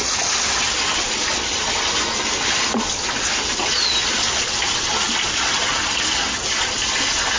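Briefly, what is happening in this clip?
Liquid poured into a wooden bowl of spices.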